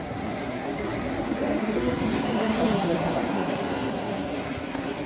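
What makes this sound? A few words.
road traffic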